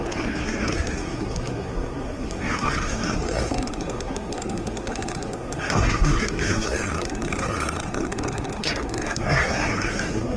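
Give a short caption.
Spinning reel ticking rapidly while a hooked fish keeps running against the line, over a steady rush of river water.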